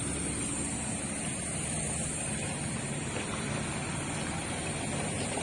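Steady outdoor rumble of road traffic, with wind noise on the microphone and a thin high hiss.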